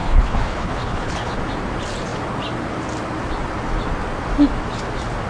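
Small birds chirping, short high calls scattered through, over a steady background hiss, with one brief low note about four and a half seconds in.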